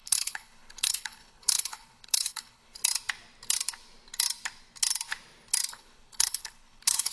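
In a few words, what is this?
ratchet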